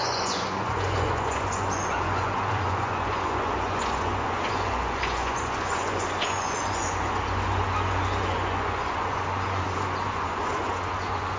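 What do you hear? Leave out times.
Outdoor ambience.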